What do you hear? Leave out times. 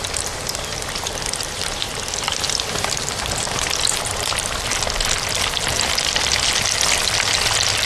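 Frog legs deep-frying in an electric deep fryer: the hot oil sizzles and crackles with many fine pops, growing a little louder.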